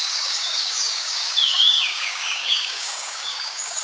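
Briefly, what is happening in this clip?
A chorus of wild birds: many overlapping chirps, trills and short whistles over a steady high hiss.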